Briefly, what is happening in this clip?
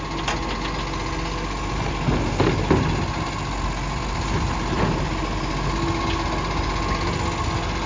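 Side-loading garbage truck idling steadily while its automated arm grabs, lifts and tips wheelie bins into the hopper, with a few clunks.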